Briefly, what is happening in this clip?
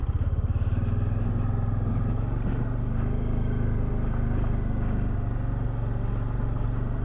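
Bajaj Dominar 400's single-cylinder engine running steadily as the motorcycle rides along.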